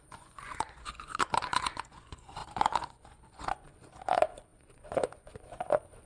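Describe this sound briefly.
Broken pieces of baked clay pottery being bitten and chewed.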